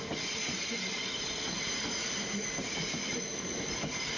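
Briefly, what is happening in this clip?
LNER Azuma train rolling slowly past, its wheels squealing in several steady high-pitched tones over a continuous rolling rumble.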